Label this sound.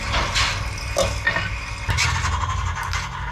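wear ring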